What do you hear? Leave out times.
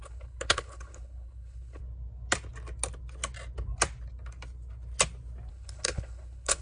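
Sharp plastic clicks and snaps as a plastic pry tool works the one-piece screen bezel of a Lenovo Legion Y740 laptop loose from its clips.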